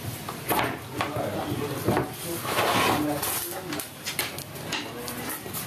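Plastic clicks, knocks and clatter from a blue plastic fan blade being pushed onto a small desk fan's motor shaft and handled on a workbench, with a scraping rub about two and a half seconds in.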